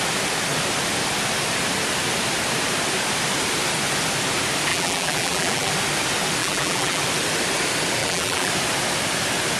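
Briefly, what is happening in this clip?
Water rushing over stones in a shallow rocky stream.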